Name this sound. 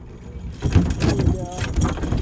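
fish splashing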